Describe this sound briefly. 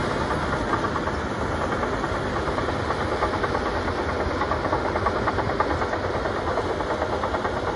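Crawler bulldozer working under load as it pushes snow with its blade: the diesel engine runs with a steady clatter of the steel tracks.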